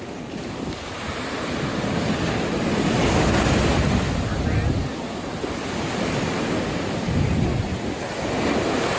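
Gulf of Mexico surf: small waves breaking and washing up the sand, with wind rumbling on the microphone. The surf swells loudest about three seconds in and again near the end.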